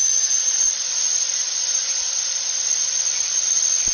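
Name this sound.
angle grinder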